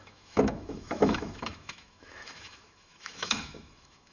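Brake caliper piston being pressed back into its bore with a compression tool: a handful of short metallic clicks and knocks, most in the first two seconds and one more about three and a half seconds in. This is the final compression of the freshly greased piston.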